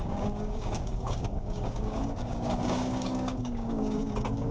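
Honda Civic rally car's engine running hard, heard from inside the cabin on a gravel stage, with the revs climbing and then dropping briefly about four seconds in at a gear change. Loose gravel and stones tick and ping against the underbody throughout.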